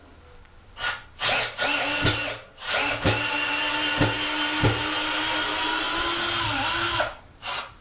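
SnapFresh 20V cordless drill running in reverse to back a wood screw out of a timber beam: a few short trigger blips, then a steady motor whine for about five seconds with a few sharp clicks, dipping in pitch just before it stops.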